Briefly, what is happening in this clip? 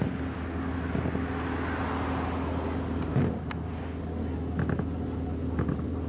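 Distant fireworks going off, a few sharp bangs among them.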